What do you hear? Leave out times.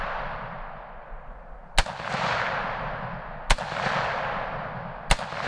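A PSA AR-10 semi-automatic rifle in .308.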